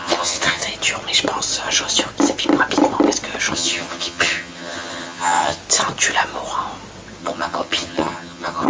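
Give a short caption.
Close-up whispered speech in French: a young man whispering phrase after phrase, with short pauses between them.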